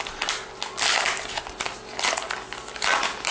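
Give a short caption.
Wrapper of a 2019 Gypsy Queen baseball card pack being torn open and crinkled by hand.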